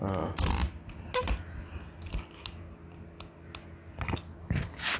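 A few brief, soft rustles and knocks scattered through a quiet room, with a short low murmur about half a second in.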